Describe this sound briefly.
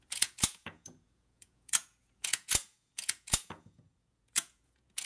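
Lion X4 Tactical semi-automatic shotgun's bolt being racked back and let slam forward again and again: a series of sharp metallic clacks, mostly in quick pairs. Each cycle ejects a shell and chambers the next one from the magazine, until the gun is run empty.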